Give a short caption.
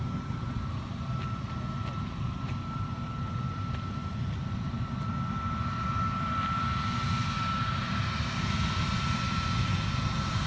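Jet engines of an ANA twin-engine airliner running at low taxi power: a steady high-pitched whine over a low rumble and hiss, growing gradually louder as the aircraft comes closer.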